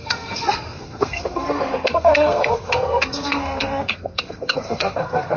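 Aseel chickens clucking, with several drawn-out low calls between about a half and four seconds in, over a scatter of sharp clicks.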